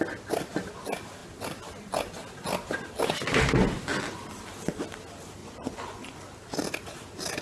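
Scissors cutting through heavy brocade upholstery fabric: a run of short snips, about two a second, with one louder thump about three and a half seconds in.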